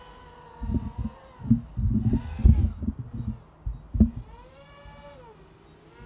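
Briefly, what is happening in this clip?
FPV drone's electric motors buzzing, the whine sliding up and down in pitch as the drone flies around.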